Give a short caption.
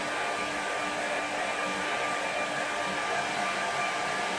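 Handheld hair dryer blowing steadily, a constant rush of air with a steady whine in it.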